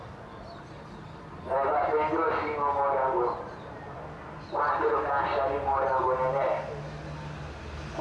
Aclimação, São Paulo - Seller from his truck announcing some strawberries
From the window of the flat, recording of a seller of strawberries above the park Aclimaçao, Sao Paulo.
Recorded by a binaural Setup of 2 x Primo Microphones on a Zoom H1 Recorder